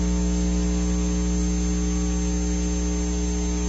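Low, steady electrical hum with a faint high-pitched whine above it. It does not change throughout.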